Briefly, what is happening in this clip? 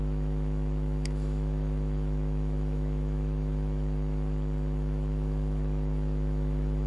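Steady electrical hum with a stack of evenly spaced overtones, a constant buzz in the recording chain.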